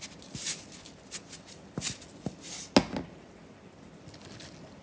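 Salt being sprinkled over deep-fried eggplant in a glass dish: scattered light ticks and taps, with one sharper click about three seconds in, then quiet background.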